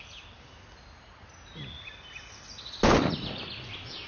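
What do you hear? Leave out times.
Songbirds chirping in bare woods.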